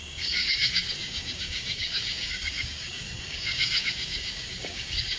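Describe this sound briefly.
Chorus of night-singing insects.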